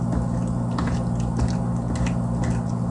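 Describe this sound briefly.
A hand squishing and working wet flour, shortening and yeast water together into a first dough, giving soft squelches and many small crackles, over a steady low hum.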